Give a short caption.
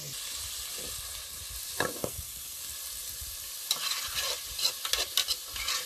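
Hissing and crackling of flatbread cooking over a wood fire.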